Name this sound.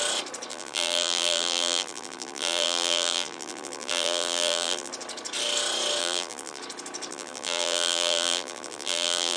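lapidary wheel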